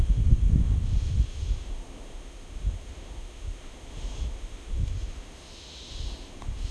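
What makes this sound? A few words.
wind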